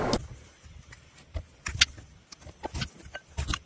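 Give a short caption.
A metal spoon scraping and tapping inside a glass jar as lumps of mutton tallow are dropped into a ceramic bowl: scattered faint clicks and knocks.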